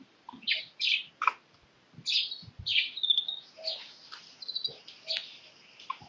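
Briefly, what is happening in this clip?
Grey-capped greenfinch chirping and twittering in quick, repeated short calls, with a few dull low thumps.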